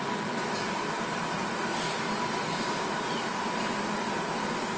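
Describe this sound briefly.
Steady machine-like hum and hiss with a constant high tone, holding an even level.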